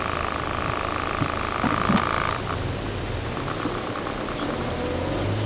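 Toyota MR2 Turbo's turbocharged four-cylinder engine idling, heard from inside the cabin. A steady high hum cuts off a little under two and a half seconds in, a few faint clicks follow, and a low rumble grows near the end.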